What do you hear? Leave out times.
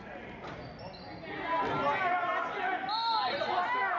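A basketball bouncing on a hardwood gym floor during play, with voices of players and spectators calling out, echoing in a large hall.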